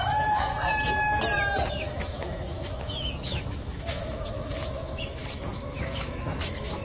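A rooster crows once, one long call over the first two seconds. Small birds then chirp rapidly in short high falling notes, over faint village yard ambience.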